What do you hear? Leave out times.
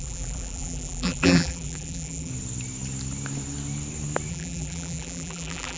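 Steady, high-pitched drone of insects in the plantation undergrowth.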